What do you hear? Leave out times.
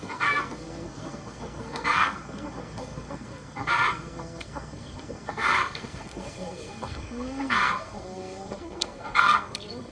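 Chickens clucking.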